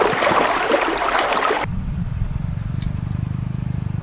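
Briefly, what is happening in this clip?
Shallow stream running over rocks, a steady rush of water.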